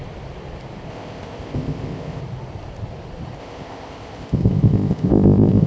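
Wind rumbling on the microphone, low and steady at first, then turning loud and gusty about four seconds in.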